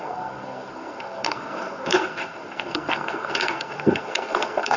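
Metal clicks and clinks of a horse's full-mouth dental speculum being fitted and adjusted on the head, with one louder clank a little over one and a half seconds in and a quick run of clicks near the end.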